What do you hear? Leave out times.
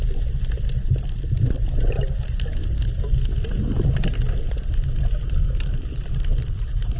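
Underwater sound heard through a camera housing: a steady low rumble of water moving against it.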